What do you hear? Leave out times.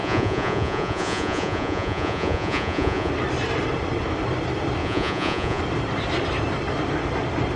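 Empty flat wagons of a TasRail freight train rolling past close by: a steady rumble of steel wheels on rail, with scattered clicks and clanks.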